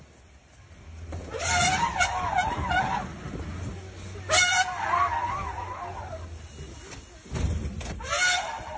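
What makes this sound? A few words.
elephant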